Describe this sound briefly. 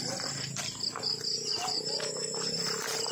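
A faint insect trill, cricket-like: a high, rapidly pulsing chirp that runs almost without a break, with soft footsteps on grass and dirt.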